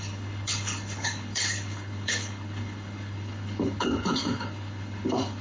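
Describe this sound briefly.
A metal spoon scrapes and knocks against a small stainless-steel pan and a glass mixing bowl as ingredients are tipped in and the pan is set down.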